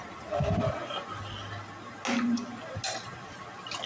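A metal slotted spoon clinking against the side of a steel pot while milk is stirred: two sharp clinks a little after the middle, and fainter taps near the end.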